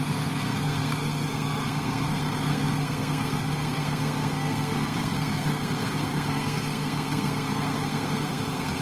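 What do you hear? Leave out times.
New Holland CX8080 combine harvester running steadily while cutting spring barley: a constant engine and machinery drone with several steady tones over it.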